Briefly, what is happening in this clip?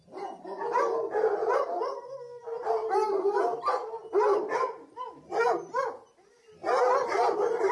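Dogs barking in quick, overlapping barks.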